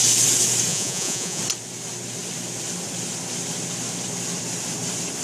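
Hobart commercial dishwasher starting its wash cycle: the wash pump comes on suddenly with a rush of spraying water over a steady motor hum. A sharp click comes about one and a half seconds in, after which the spray and hum settle to a steady, quieter running sound, described as nice and quiet.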